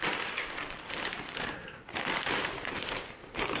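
Plastic poly mailer envelope crinkling and rustling as it is handled, a run of quick crackles with a brief lull about two seconds in.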